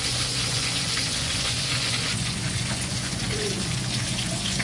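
Pieces of snakehead fish deep-frying in hot oil in a wok, the oil sizzling and crackling steadily.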